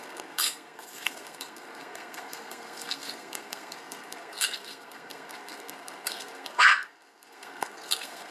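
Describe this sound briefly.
A metal fork mashing ripe bananas in a glass bowl, with repeated clicks and scrapes of the tines against the glass.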